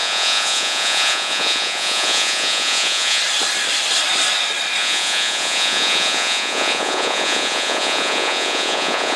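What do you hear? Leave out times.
A KC-10 Extender's three General Electric CF6 turbofan engines during takeoff and climb-out: steady jet engine noise with several high, steady whining tones on top.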